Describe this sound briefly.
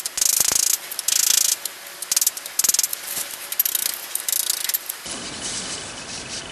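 A small steel armor plate clinking and scraping against the horn of a small anvil as it is worked to shape: irregular sharp metallic clicks.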